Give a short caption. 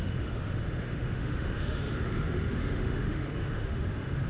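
City street traffic ambience: a steady rumble of passing motor vehicles.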